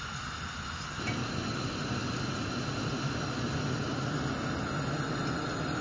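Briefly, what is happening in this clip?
Propane hissing from a radiant heater after its tank valve is opened.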